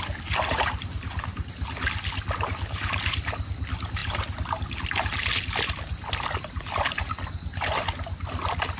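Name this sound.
water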